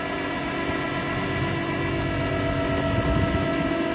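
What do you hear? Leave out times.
Rollback tow truck's hydraulic winch system whining steadily under load as a car is pulled up the tilted bed, over the truck's idling engine.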